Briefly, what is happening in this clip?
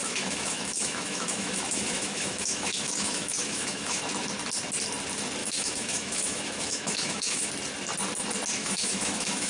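Thin stream of water running from a bathtub spout into the tub, a steady trickling hiss, with many quick, irregular wet ticks from a cat lapping at the stream.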